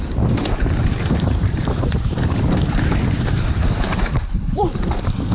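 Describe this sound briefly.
Wind buffeting the microphone of a mountain-bike camera at speed, with the tyres running over mud and leaves and the bike rattling and knocking over bumps on the trail.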